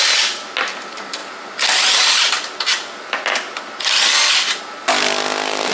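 Cordless impact driver run in three short bursts, backing out the side-cover bolts of a Tillotson 212cc engine, with small clicks between the bursts. Near the end a minibike engine runs at a steady speed.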